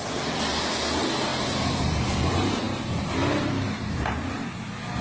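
Diesel engine of a bobtail semi-truck tractor pulling away under acceleration, its low rumble building and then swelling and dipping.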